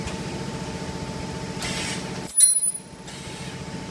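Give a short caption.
Ultrasonic welding machine humming steadily, with several held tones.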